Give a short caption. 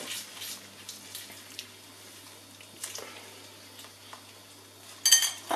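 Kitchen utensils clinking and tapping against crockery and a frying pan while eggs are salted.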